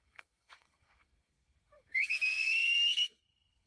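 A loud whistle lasting about a second, about two seconds in: it sweeps up sharply, then holds on a high steady note that creeps slightly upward. A few faint clicks come before it.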